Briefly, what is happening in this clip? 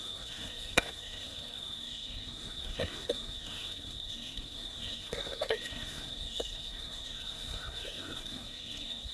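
Insects droning steadily at a high pitch.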